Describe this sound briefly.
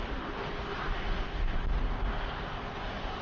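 Jet airliner engines.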